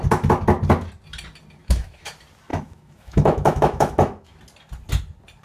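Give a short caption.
Power carpet stapler firing in quick runs of sharp clacks as stair carpet is fastened to the treads, with single knocks in between.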